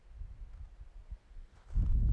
Świeradów-Zdrój, Polen - Hotel courtyard
Poland, 20 January